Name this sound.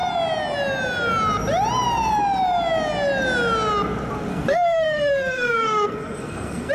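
fire truck siren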